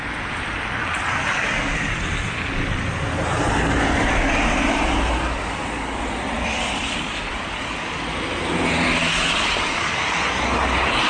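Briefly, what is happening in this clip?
Road traffic on a wet city street: several cars pass one after another, each swelling and fading, their tyres hissing on the wet asphalt over a steady low rumble.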